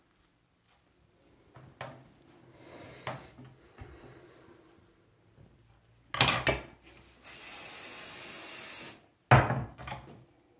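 Hair being brushed with light rubbing strokes, then knocks as an aerosol hairspray can is handled. The can then sprays in one steady hiss of under two seconds, and a louder clatter of handling the can follows.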